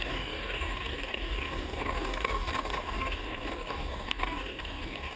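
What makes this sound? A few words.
bicycle tyres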